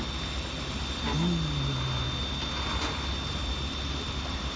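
Flatbed tow truck's engine idling with a steady low rumble, with a brief low falling sound about one and a half seconds in.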